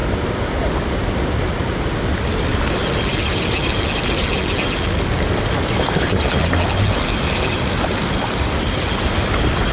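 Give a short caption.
Steady rushing noise of a running river and falling rain.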